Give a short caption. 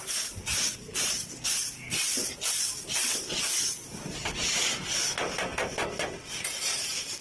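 Stick brooms sweeping thick volcanic ash off roofing, in runs of quick scratchy strokes, with a dustpan scraping through the ash.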